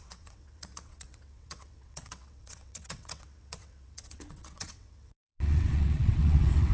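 Computer keyboard typing: irregular sharp key clicks, a few a second, over a faint low hum. About five seconds in it cuts to a brief silence, then a much louder low rumbling outdoor noise takes over.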